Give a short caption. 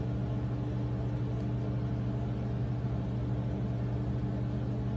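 A steady, loud low hum, as of a motor or fan running.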